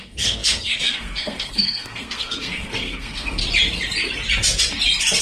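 Small caged songbirds, canaries and finches, chirping in short calls, with two brief high whistled notes about two seconds apart.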